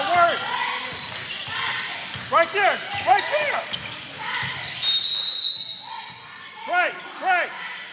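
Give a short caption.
Indoor basketball game: a basketball bouncing and being dribbled on the court in runs of short knocks, over shouting and chatter from spectators and players echoing in the gym.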